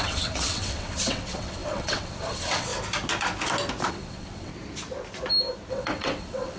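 Scattered clicks and taps as a room door is handled and a key card goes into a wall switch panel whose touch buttons are pressed. A short high tone sounds about five seconds in, and the sharpest clicks come just after it.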